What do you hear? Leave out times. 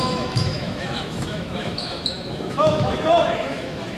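Basketball being dribbled on a hardwood gym floor, with spectators' chatter around it in a large, echoing gymnasium.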